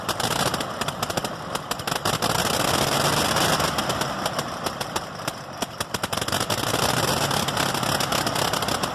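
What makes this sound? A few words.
aircraft engine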